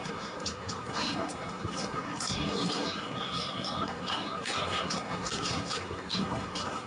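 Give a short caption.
Close-up hand-eating sounds: wet chewing and mouth clicks, with fingers gathering and mixing rice on a steel plate, as many small irregular clicks.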